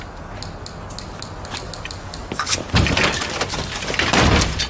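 A man coming in through an office door: quiet room tone, then two dull thumps about a second and a half apart.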